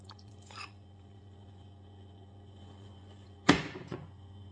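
A single sharp clatter of kitchenware about three-quarters of the way in, followed by a lighter click, over a steady low hum.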